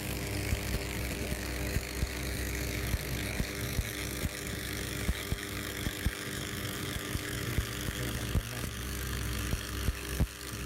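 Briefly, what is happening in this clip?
Stick (shielded metal arc) welding: the electrode's arc crackling and sizzling steadily as it lays a fillet weld along a corner joint, over a steady electrical hum.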